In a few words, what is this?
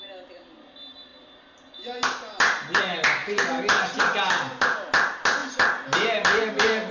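hand clapping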